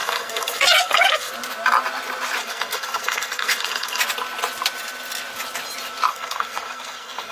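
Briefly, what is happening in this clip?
Short squeaks and rubbing as the cabinet's board panels are pressed and slid into place in the frame: a few brief squeals with wavering pitch.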